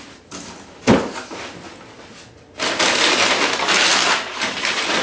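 Brown kraft packing paper crinkling and rustling loudly as it is pulled out of a cardboard box, starting about two and a half seconds in. Before that, a single sharp knock about half a second in.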